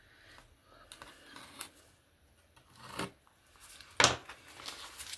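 Paper envelope being pulled from a journal and handled: faint, scattered paper rustles, with the sharpest and loudest rustle about four seconds in and another just before the end.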